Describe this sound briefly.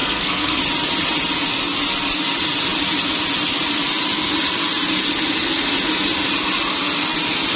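Band sawmill blade sawing lengthwise through a large pine log: a loud, steady, unbroken sawing hiss with a faint constant whine from the running machine.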